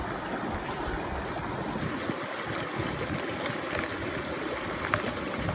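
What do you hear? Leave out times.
Steady rush of running stream water.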